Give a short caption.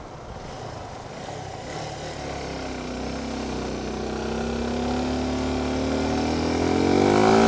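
Suzuki Gixxer SF 250's single-cylinder engine pulling up a steep climb still in third gear, labouring.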